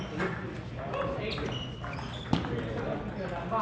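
Table tennis balls clicking sharply off paddles and tables in quick, irregular strokes, with short high pings. One louder crack comes about two and a half seconds in, over a background of voices chattering in a large hall.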